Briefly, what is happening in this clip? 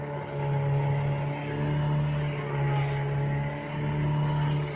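A tour boat's engine running steadily as the boat cruises.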